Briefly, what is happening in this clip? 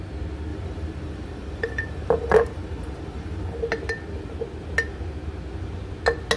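Glass jar clinking sharply in a few scattered clusters as it is handled, over a steady low hum.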